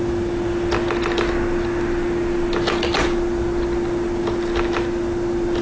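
Keys of a Logitech K400 Plus wireless keyboard being typed on: faint clicks in short runs of a few keystrokes, with pauses between.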